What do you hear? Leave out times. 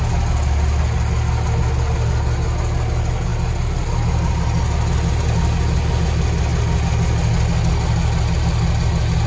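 1963 Mercury Comet's inline-six engine idling steadily. It is heard first from the driver's seat, where the low hum is strongest.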